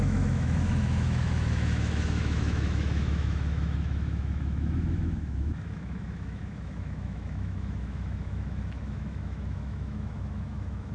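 Ram pickup's 6.7-litre Cummins turbo-diesel running, a steady low drone. Just before six seconds it drops abruptly to a quieter, lower drone that carries on.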